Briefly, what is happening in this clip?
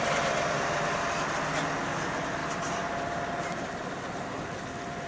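Scania truck and trailer unit driving slowly past.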